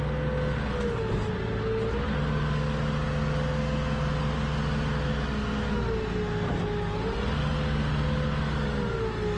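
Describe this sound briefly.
Moffett truck-mounted forklift's engine running.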